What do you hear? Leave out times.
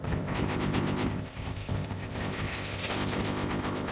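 Machine gun firing in bursts of rapid, evenly spaced shots.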